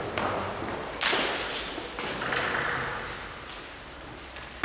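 Table tennis ball clicks echoing in a large gym hall: a sharp click about a second in and a couple of faint taps, then a loud hit near the end as a serve is struck.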